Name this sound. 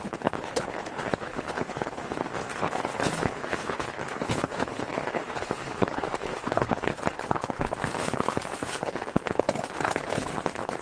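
rain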